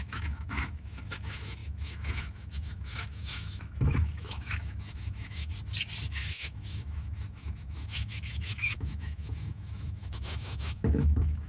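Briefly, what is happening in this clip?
Scouring sponge scrubbing soapy water-dispenser parts in a plastic tub.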